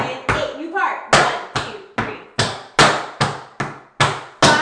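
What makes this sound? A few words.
tap shoes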